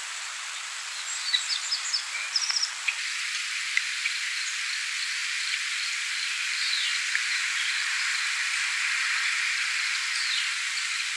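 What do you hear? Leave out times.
Light rain making a steady soft hiss, with birds singing over it in short bursts of rapid trills and chirps and a few down-slurred calls.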